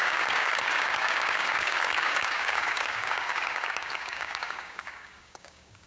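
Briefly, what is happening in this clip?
Theatre audience applauding for a dancer's bow.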